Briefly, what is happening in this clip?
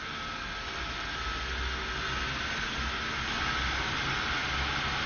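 Steady machinery drone with a low rumble, with a few sharp metal clinks of steel drill rods and a core barrel being handled.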